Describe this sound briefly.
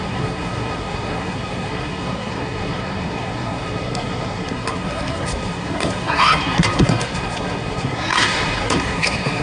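A badminton rally.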